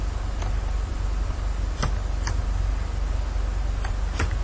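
A handful of sharp single clicks at a computer, a second or so apart, over a steady low hum.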